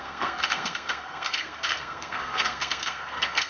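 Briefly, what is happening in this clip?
Battery-powered fishing game toy running: its plastic gear mechanism clicks and rattles in rapid clusters as the pond turns and the fish mouths open and close.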